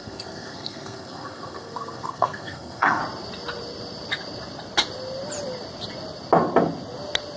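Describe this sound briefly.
Scattered knocks and clinks of kitchen things being handled on a wooden table.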